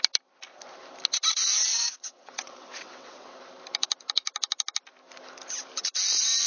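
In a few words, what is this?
cordless drill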